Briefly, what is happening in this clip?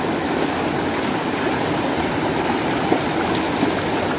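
River water flowing, a steady even rush.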